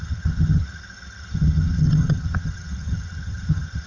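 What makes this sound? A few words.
rooster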